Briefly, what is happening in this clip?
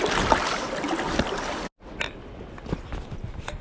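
Fast-flowing river water rushing and splashing, the River Tay running high after rain.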